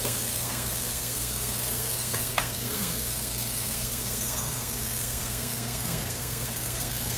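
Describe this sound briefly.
Beef sirloin sizzling on a hot Korean barbecue grill plate: a steady hiss like rain.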